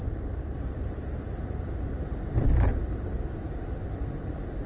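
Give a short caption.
Car cabin road noise picked up by a dashcam: a steady low rumble of tyres and engine at highway speed.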